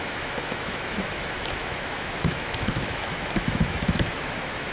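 A handful of computer keyboard keystrokes and mouse clicks, spread from about two and a half to four seconds in, over a faint steady hiss.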